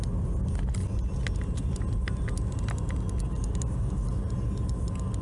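Road noise inside a moving car's cabin: a steady low rumble with scattered light clicks and rattles.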